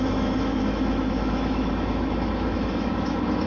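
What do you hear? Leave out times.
Diesel engine of a Nissan Diesel city bus with a Fuji Heavy Industries 7E body, heard from inside the passenger cabin while riding. It runs steadily.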